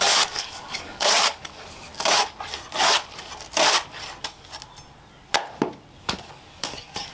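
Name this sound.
cleaver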